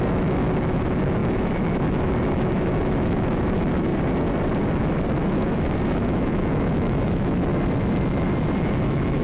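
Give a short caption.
Electric motor and propeller of a small FPV model aircraft running at a steady, high, whining pitch under heavy wind rush.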